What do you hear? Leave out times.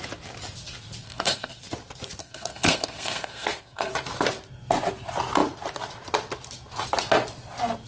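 Clear plastic clamshell packaging being handled and pried open.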